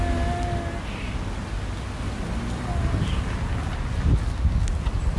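Wind buffeting the microphone: a steady low rumble throughout, with a brief steady tone near the start and a few faint clicks near the end.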